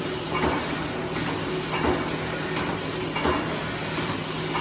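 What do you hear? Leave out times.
Automatic wire mesh row welding machine running through its cycle.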